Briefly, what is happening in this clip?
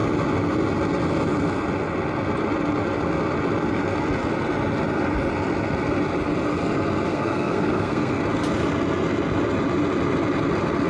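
Brass Radius No. 20 pressure stove burning with a steady rushing burner noise.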